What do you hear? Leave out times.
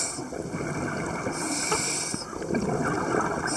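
Scuba diver breathing through a regulator.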